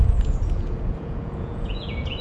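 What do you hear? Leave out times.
Small songbirds chirping.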